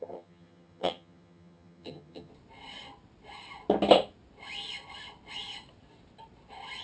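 Handling noise on a badminton stringing machine: a sharp knock, then a louder clunk about halfway as the racket is turned on the machine's turntable. Between and after them come several short rasping pulls of string being drawn through the racket's grommets.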